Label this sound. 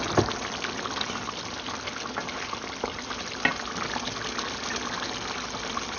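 simmering stew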